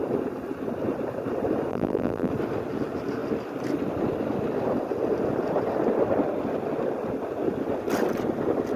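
Wind buffeting the microphone of an e-bike in motion, a steady rushing noise. A single short click comes near the end.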